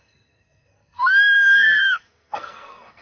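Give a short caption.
A person screaming in excitement.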